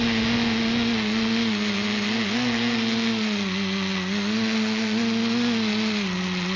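ETFD2 multicopter's electric motors and propellers droning in flight, heard close up from its onboard camera, with a steady hiss of prop wash. The pitch rises and falls with the throttle, dips briefly about a third of the way in and settles lower near the end.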